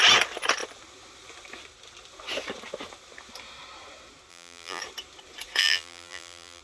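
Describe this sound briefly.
A cat nosing around close to the microphone: a series of short sniffs and rustles.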